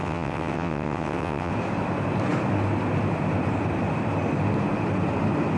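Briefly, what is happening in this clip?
Steady background drone: a low hum under a rushing noise with a faint high whine.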